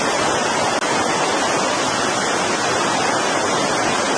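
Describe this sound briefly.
Steady, even roar of jet aircraft engines running on a carrier flight deck, a dense hiss-like noise with no distinct tone.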